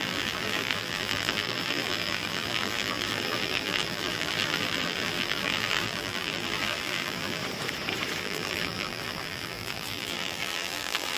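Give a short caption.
Bicycle tyres rolling over a crushed-gravel trail: a steady crackling crunch, with a thin steady high tone over it.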